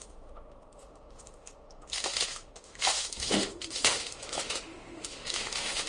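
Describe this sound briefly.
Packaging being handled and pulled off a spiral-bound journal.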